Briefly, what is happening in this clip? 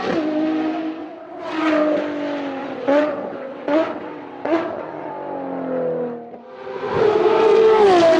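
Ferrari FXX K's 6.3-litre V12 running hard on a race circuit, its pitch rising and falling as it revs up and down through the gears.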